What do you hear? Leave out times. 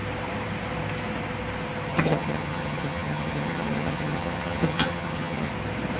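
Hand tools and wire being worked: sharp metallic clicks and clinks from combination pliers as a wire is stripped and joined.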